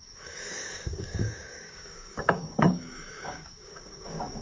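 Scattered light clicks and two sharper metallic knocks close together near the middle: hands and tools handling battery cables and terminal hardware during a tractor battery install.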